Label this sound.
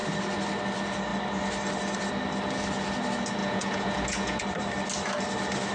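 hum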